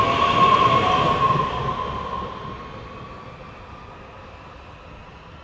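TER regional train passing close by at speed: a rushing rumble with a steady high whine over it, loudest about a second in, then fading away over the next two seconds.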